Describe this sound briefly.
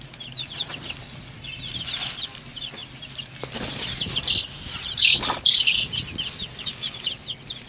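Young broiler chicks peeping, many short high cheeps overlapping throughout.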